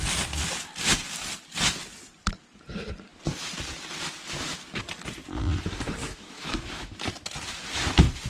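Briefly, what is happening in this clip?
Clear plastic wrapping crinkling and rustling as it is pulled off a new wheel inside a cardboard box, in irregular bursts, with a few sharp knocks.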